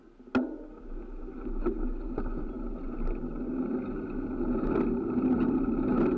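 Riding noise from a moving bicycle: a sharp knock about half a second in, then a loud rumble of tyre and wind noise with a steady low hum that grows louder over several seconds, with scattered small clicks.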